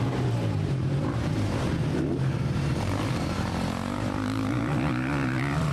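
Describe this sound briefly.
Several motocross bikes racing, their engines revving up and down over one another.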